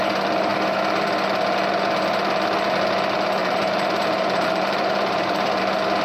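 A Whiting Quickwork power hammer running steadily, its ram hammering rapidly and continuously with no workpiece yet between the dies. A low hum in the drive drops out near the end.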